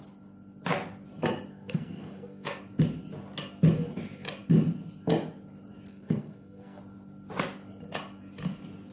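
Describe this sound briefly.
Wooden rolling pin rolling out dough on a table, with irregular knocks and taps as the pin strikes the tabletop and is set down. A faint steady hum runs underneath.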